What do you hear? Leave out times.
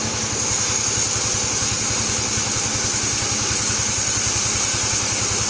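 Vertical band sawmill running and ripping albasia planks lengthwise: a steady high whine over a dense low machine drone, with a few faint sharp clicks.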